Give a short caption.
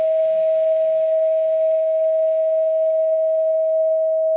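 A steady pure sine tone at 639 Hz, held without a break.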